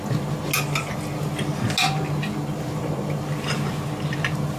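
Fork clinking against a plate as someone eats: two short clinks, a small one under a second in and a louder one about two seconds in with a brief ring, and a few faint light clicks between them.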